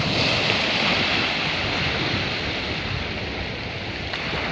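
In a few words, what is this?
sea waves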